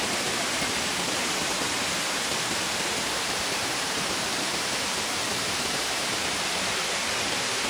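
Steady, even rush of water from a mountain gorge stream.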